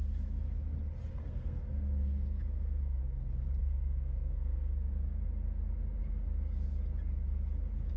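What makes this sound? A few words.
truck engine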